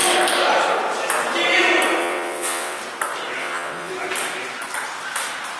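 Table tennis rally: a run of sharp clicks as the plastic ball is struck by the bats and bounces on the table, with voices in the background early on.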